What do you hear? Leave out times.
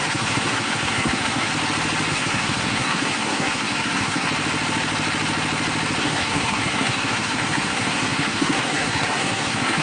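Sawmill bandsaw running and cutting lengthwise through a teak log: a steady, loud machine hum with a continuous hiss of the blade in the wood.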